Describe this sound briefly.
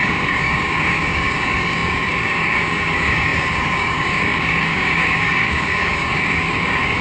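The motor of a rigid inflatable boat running steadily at low speed, an even hum with a constant pitch, with wind buffeting the microphone.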